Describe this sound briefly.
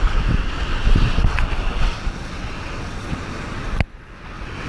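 Ocean surf breaking and washing through the shallows right at the microphone: a steady rush and hiss of waves and foam.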